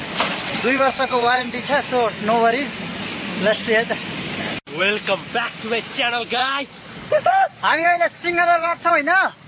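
Men talking over the steady noise of street traffic; a sudden cut about four and a half seconds in leaves clearer speech with much less traffic noise behind it.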